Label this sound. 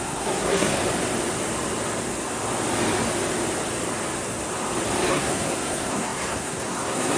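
rowing machine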